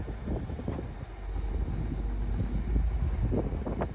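GMC C7500 service truck running steadily with its PTO driving the hydraulics for the crane, with wind rumbling on the microphone.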